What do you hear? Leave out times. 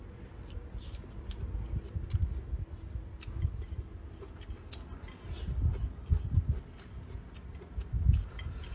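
Chopsticks clicking and scraping against a ceramic plate, mixed with close chewing sounds, irregular throughout.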